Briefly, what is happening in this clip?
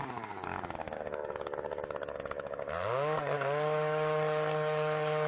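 Oshima 2PS earth auger's 54 cc two-stroke engine running at full throttle as the 150 mm auger bores into soil.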